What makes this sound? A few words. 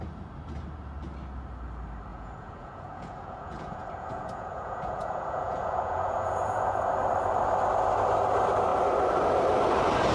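freight train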